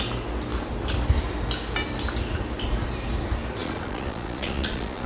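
Rice and mutton curry being eaten by hand: fingers squishing and mixing rice on plates, with chewing and scattered short wet clicks.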